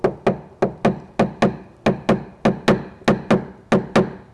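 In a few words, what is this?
dent repair tapping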